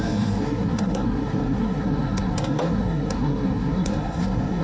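Scattered clicks of a computer mouse and keyboard, about eight in all, with one louder click a little past the middle, over a steady low hum.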